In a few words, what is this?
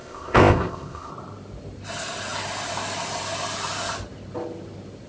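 tap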